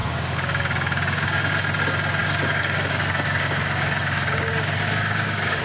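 Off-road Jeep's engine running under load, heard from inside the vehicle. The engine note shifts up about half a second in and dips briefly near the end.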